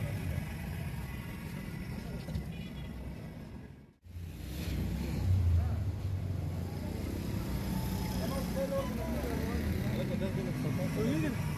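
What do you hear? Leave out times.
Busy street ambience: a steady low rumble of traffic with people talking in the background.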